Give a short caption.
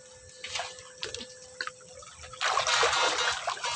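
Shallow stream water disturbed by someone wading: a few small splashes.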